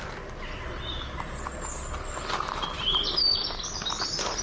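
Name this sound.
songbird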